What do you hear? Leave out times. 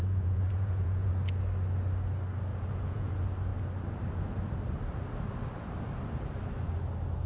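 Steady low drone of distant road traffic, with a few faint clicks from a baitcasting reel being worked.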